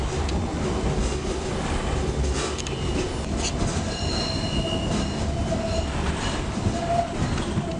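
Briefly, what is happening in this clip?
Running noise inside a moving Budapest HÉV suburban train carriage: a steady low rumble with clicks and rattle from the wheels over the track.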